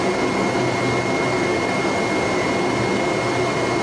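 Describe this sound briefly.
Flatbed CNC sticker-cutting table running as its knife head cuts a printed sheet: a steady whir from the table's vacuum hold-down blower, with a thin, high whine over it.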